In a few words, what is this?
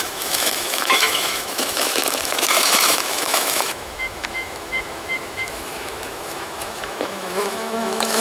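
rustling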